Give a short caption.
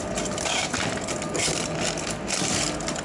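Aluminium foil crinkling and crackling in irregular bursts as hands press and handle a foil-wrapped cardboard box.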